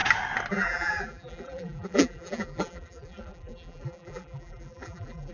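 A rooster crowing for about a second and a half near the start, then a few sharp plastic clicks and knocks as the megaphone's housing is pressed back together by hand.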